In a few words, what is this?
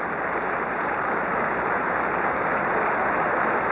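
applause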